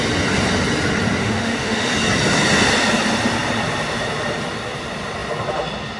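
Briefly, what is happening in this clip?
Continuous wheel-on-rail rumble and rush of a string of Amtrak stainless-steel passenger cars rolling past.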